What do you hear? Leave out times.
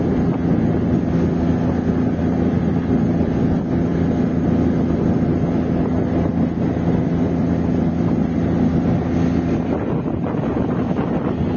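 Boat engine running steadily under way, a constant low hum.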